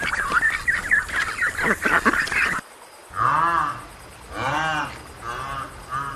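Mallard ducks quacking in a busy, overlapping chorus. About two and a half seconds in this cuts off suddenly, and a hippopotamus calls about five times, each call rising and falling in pitch.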